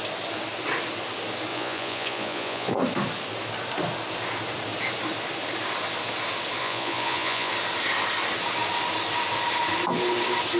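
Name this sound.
running water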